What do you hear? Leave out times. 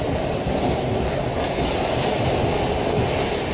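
Steady low rumbling ambience of an indoor ice rink during a hockey game.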